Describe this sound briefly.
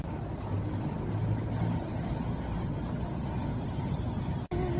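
Steady background noise of city traffic, mostly low rumble.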